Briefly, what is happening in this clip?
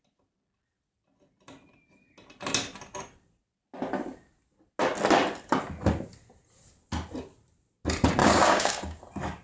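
Chainsaw being handled and taken apart: irregular bursts of plastic and metal clattering and clicking as its bar, chain and side cover are worked loose, with short pauses between.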